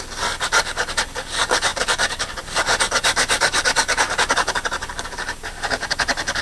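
Charcoal pencil scratching faintly across canvas in rapid short strokes, filling in a shaded area.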